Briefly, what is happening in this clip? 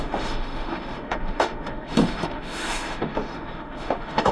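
Yacht cockpit winch ratcheting as a sheet is hauled in to trim the sail after a tack.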